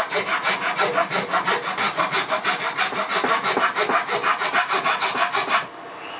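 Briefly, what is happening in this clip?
A 4-in-1 hand rasp filing a wooden axe handle in rapid back-and-forth scraping strokes. It stops briefly a few times. The handle is being shaped to reseat the axe head on it.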